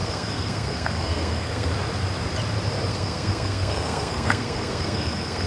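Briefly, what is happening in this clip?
Night insects trilling steadily at one high pitch over a faint hiss.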